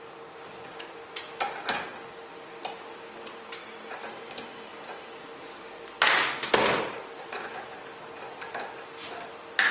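Metal clicks and clatters from a wrench on a diesel injector's nozzle nut and from tools and injector parts handled on a steel workbench, with two loud clatters about six and a half seconds in and a sharp knock near the end. A steady hum runs underneath.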